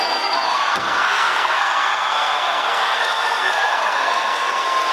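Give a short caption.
Fight crowd cheering and shouting steadily and loudly, many voices at once.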